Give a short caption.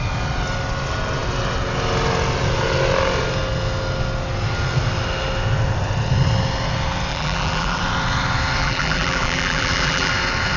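Electric 1/8-scale Vario Airwolf (Bell 222) RC helicopter in flight: a steady low rotor thrum under high whining tones that slide up and down in pitch several times as it passes back and forth.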